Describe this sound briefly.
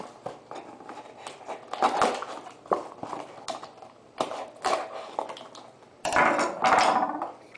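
A small cardboard box being handled and opened on a hard countertop.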